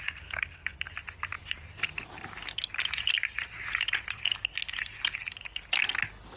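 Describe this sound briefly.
Articulated plastic fidget slug toys clacking and rattling as their jointed segments are flexed and wiggled by hand.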